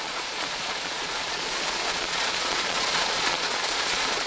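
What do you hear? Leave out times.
Steady rain falling as an even hiss.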